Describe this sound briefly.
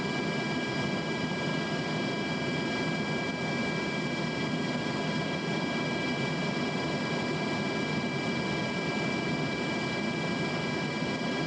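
Steady in-flight cabin noise of an aircraft: a constant loud roar with several high turbine whine tones held at one pitch.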